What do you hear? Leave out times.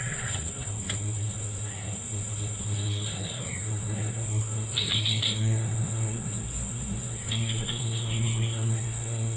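Outdoor ambience of insects and birds.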